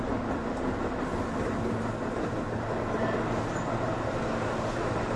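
Electric commuter train running, heard inside its front car: a steady rumble of wheels on rail with a low hum.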